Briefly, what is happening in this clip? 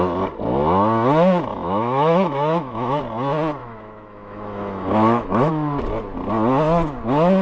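Motocross dirt bike engine being ridden hard: the revs climb and drop over and over as the throttle is opened and shut through the gears, over jumps and into corners, with brief dips where the throttle is chopped.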